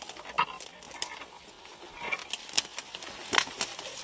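Footsteps pushing through thick brush, with leaves and branches swishing against clothing and twigs snapping at irregular moments.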